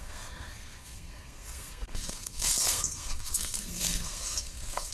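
Hand kneading a soft maida flour dough in a steel bowl: irregular soft tearing and squishing crackles of the dough being pressed and folded, faint at first and louder from about two seconds in.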